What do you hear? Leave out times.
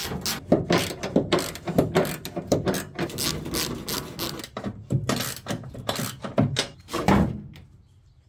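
Ratchet wrench clicking and bolts and steel parts clattering as the roof jig is unbolted from the car body.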